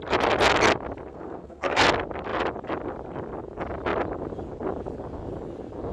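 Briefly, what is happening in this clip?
Wind buffeting the microphone in irregular gusts.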